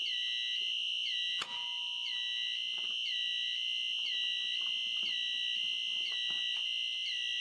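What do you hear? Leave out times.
Wheelock (Eaton) LHS3 "AGENT" horn/strobe sounding a steady continuous high-pitched alarm tone, triggered by a Halon release pull station.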